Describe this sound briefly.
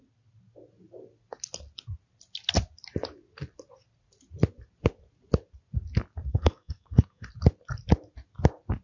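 Close-miked chewing of crisp, crunchy food with the mouth closed.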